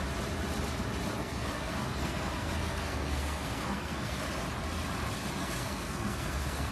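Steady rush of water and wind on the microphone from a boat moving along a canal, under the low, even drone of a passing twin-outboard motorboat.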